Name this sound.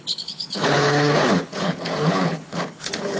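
RC boat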